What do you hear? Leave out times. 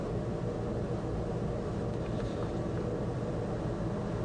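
Steady low mechanical room hum.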